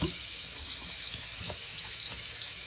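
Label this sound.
water tap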